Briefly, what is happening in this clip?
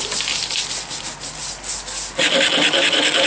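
Stiff hand scrub brush scrubbing a wet, freshly sanded concrete countertop to wash off the concrete dust.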